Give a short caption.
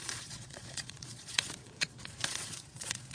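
Wood campfire crackling, with sharp pops and snaps scattered throughout and stretches of hissing.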